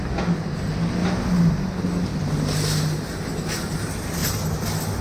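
Motor vehicle engine running with a steady low hum, easing a little about halfway through, over traffic noise.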